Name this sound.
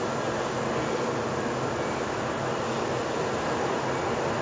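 cutting saw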